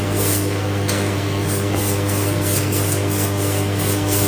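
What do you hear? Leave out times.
Paintbrush scrubbing acrylic paint onto a canvas in loose, irregular strokes: soft, scratchy swishes over a steady low hum.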